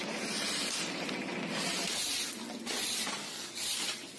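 Weeds and dirt scraped and swept along a dusty lane, heard as a series of hissing swishes, with a couple of sharp knocks of the tool on the ground.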